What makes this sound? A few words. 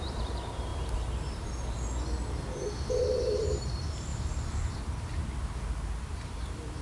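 dove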